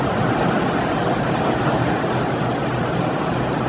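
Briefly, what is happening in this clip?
R255 work locomotive running on elevated subway track as it pulls away.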